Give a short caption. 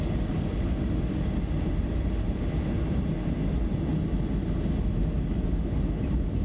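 Cabin noise inside a Boeing 757-300 airliner taxiing onto the runway.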